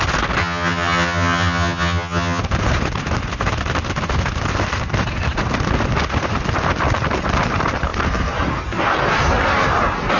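Yamaha 75 outboard motor running at speed while towing, under heavy wind buffeting on the microphone and the hiss of water spray. A louder rush of water comes near the end.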